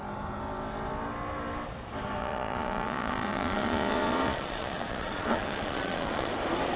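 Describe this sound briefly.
Rally car engine at full throttle coming up a gravel forest stage.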